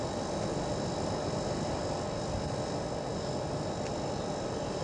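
Steady low rumble of Ivatt 2MT 2-6-0 steam locomotive 46512 drawing its coaches slowly into the station.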